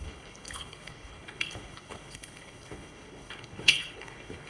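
A person eating a sauced chicken drumstick: faint chewing and mouth smacks with scattered small clicks, one sharper click about four seconds in.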